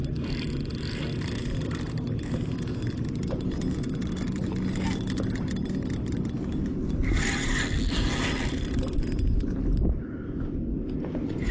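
Spinning fishing reel clicking steadily as a hooked redfish is played on light line, with a couple of low thumps in the second half.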